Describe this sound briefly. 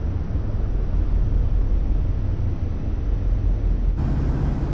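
Just Aircraft SuperSTOL light aircraft in flight, heard from on board: a steady engine and propeller drone under heavy wind rumble on the microphone.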